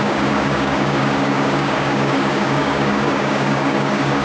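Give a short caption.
Large metal drum fan running steadily: an even rush of air over a low, constant hum, with no change in speed.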